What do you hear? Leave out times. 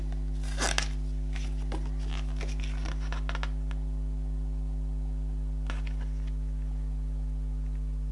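Paper pages of a CD lyrics booklet being handled and turned.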